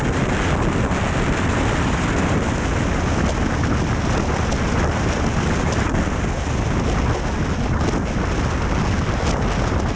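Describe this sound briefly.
Wind rushing across the microphone of an action camera on a motorcycle riding at road speed: a loud, steady, rumbling rush, with the motorcycle's running noise mixed in.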